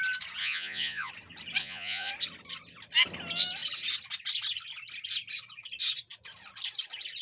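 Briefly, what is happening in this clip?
Parakeets and other birds chirping and squawking in a dense, continuous chatter, with many short rising-and-falling calls.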